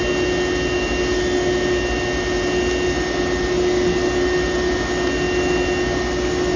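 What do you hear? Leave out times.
Steady electrical hum and hiss inside a Hankyu train car standing at a platform with its doors open.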